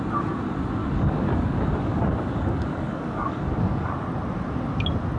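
Wind buffeting the microphone outdoors, a steady low rumble that swells and eases unevenly.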